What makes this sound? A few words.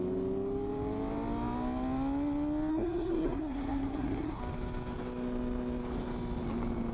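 motorcycle engine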